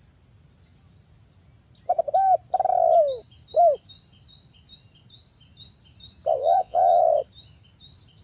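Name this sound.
dove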